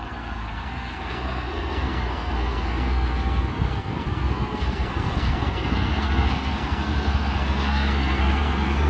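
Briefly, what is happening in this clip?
Heavy diesel engine of a Cat 320 hydraulic excavator running under load as it digs and loads a dump truck.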